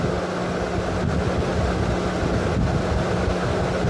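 Steady low hum over even background hiss, with a few soft low thumps.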